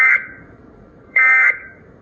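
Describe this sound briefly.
Sage EAS ENDEC sending the Emergency Alert System end-of-message (EOM) signal.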